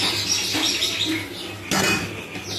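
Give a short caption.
Small birds chirping busily in quick, high notes, over a steady low hum.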